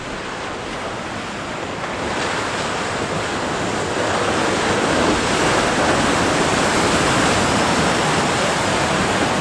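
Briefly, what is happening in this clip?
Rushing water from an 80-foot Viking sportfishing yacht's hull and wake as it runs past close by, mixed with surf and wind on the microphone.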